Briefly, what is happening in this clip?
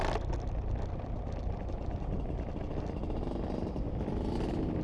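Wind rushing over the microphone of a camera riding along in motorbike traffic, over the steady running of the engines and tyre noise on the road.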